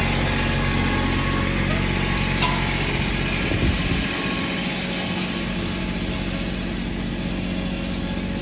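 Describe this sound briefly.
Compact farm tractor's engine running steadily as the tractor drives past.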